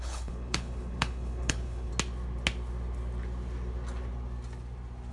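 Hands slapping a ball of wet corn masa between the palms to flatten it into a tortilla: five sharp pats about two a second, then softer handling, over a steady low hum.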